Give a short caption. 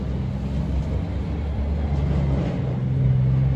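Engine of a small tracked armoured vehicle running as it is driven around, its note shifting in pitch several times.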